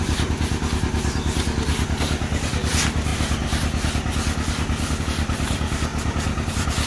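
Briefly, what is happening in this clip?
A motor running steadily at an even speed, with a fast, regular pulse.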